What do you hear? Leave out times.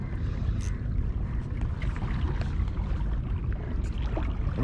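Wind rumble and sea-water hiss on light spinning tackle mid-fight.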